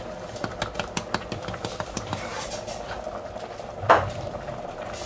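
Thick tomato sauce simmering in a stainless steel pot, bubbles popping with irregular small ticks, and one louder knock about three and a half seconds in.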